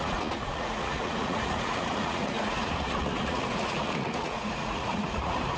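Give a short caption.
Taiwan Railways Chu Kuang express passenger car running on the rails, heard from inside the rear parlor car: a steady rumble with a low hum and scattered clicks from the wheels passing rail joints.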